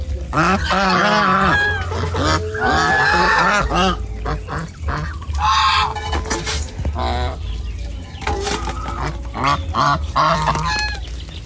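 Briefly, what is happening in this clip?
A flock of domestic geese honking and calling over one another.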